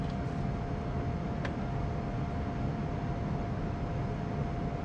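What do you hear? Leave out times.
Airliner cabin noise during the climb after takeoff: a steady low rumble of the jet engines and rushing air, with one steady hum tone over it.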